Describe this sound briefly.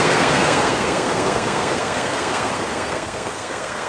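Surf washing against a rocky shore.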